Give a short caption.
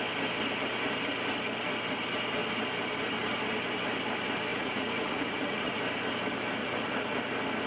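Metal lathe running steadily while turning a live-steam locomotive wheel held in the chuck, its cutting noise over a steady low hum.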